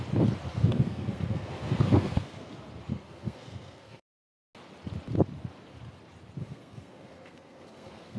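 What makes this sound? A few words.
microphone noise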